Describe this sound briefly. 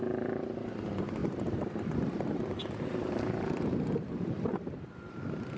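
Wide-body twin-engine jet airliner's engines running loudly as it rolls out along the runway just after touchdown.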